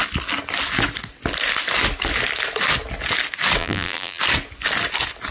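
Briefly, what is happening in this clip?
Slime packed with foam beads being pressed and stretched by hand: a dense run of small sticky crackles and pops.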